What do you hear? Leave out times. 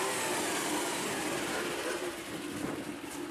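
VAZ-2110's four-cylinder petrol engine running steadily at idle, just restarted after watery fuel was drained from its tank.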